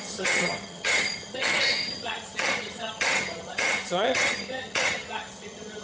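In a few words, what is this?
hammer and anvil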